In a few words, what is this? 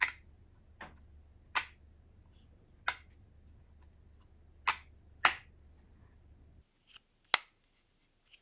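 earbud case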